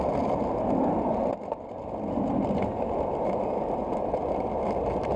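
Skateboard wheels rolling over concrete: a steady rumble. There is a sharp click about one and a half seconds in, and the rolling drops away near the end.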